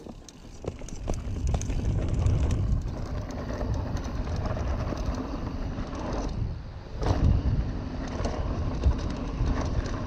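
Specialized Stumpjumper mountain bike riding fast down a dirt woodland trail: wind buffeting the camera microphone and tyres rumbling over the ground, with many sharp rattles and clicks from the chain and frame over bumps. It drops briefly about six and a half seconds in, then comes back louder.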